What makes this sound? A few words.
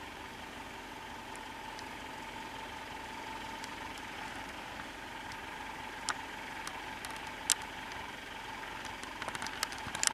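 vehicle engine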